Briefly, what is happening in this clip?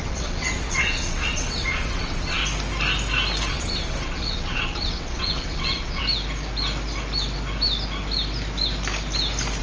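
Small birds chirping, many short quick calls repeating and overlapping throughout, over a steady high-pitched hiss.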